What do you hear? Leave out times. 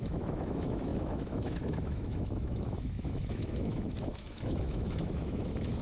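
Wind buffeting the camera microphone while a mountain bike is ridden fast over a rough trail, with rattles and knocks from the bike over bumps.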